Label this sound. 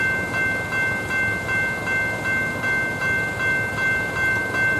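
crossing bell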